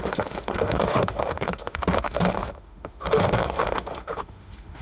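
Close rustling and crackling handling noise, clothing and the phone being moved right by the microphone: a jumble of clicks and scrapes that dies down near the end.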